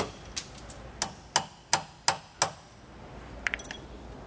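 Hammer blows on steel, driving out a serrated spring eye bolt that is stuck in the leaf spring's eye. A quick run of strikes at about three a second stops about two and a half seconds in, followed by a few light metallic clicks.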